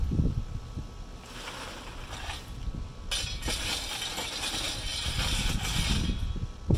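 A steel shovel scraping into a pile of dirt and lava rock, then a shovelful dumped onto a hardware-cloth sifting screen, with rocks rattling and dirt pouring through for about three seconds. A few sharp knocks come near the end.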